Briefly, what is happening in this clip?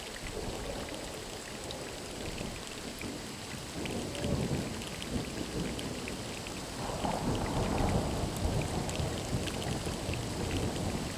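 Thunderstorm: steady rain falling with rolls of thunder rumbling through it several times.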